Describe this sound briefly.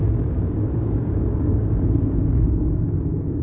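Steady low rumble of a car driving on the road, heard from inside the cabin: tyre and engine noise with no pitch to it.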